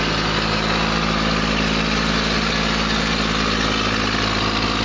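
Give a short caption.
Zetor 5245 tractor's four-cylinder diesel engine running under load as it pulls a heavily loaded trailer up a steep muddy track. The engine note holds steady.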